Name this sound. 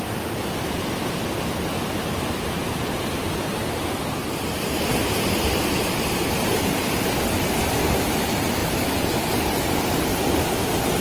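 waterfall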